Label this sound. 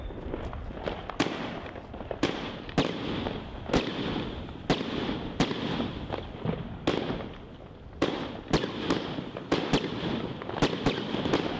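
firework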